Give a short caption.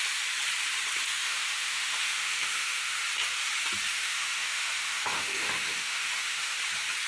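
Pork ribs frying in oil in a pan, a steady sizzle, with a few sharp knocks of a wooden spatula against the pan as the ribs are turned.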